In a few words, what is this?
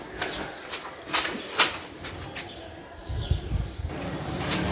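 street ambience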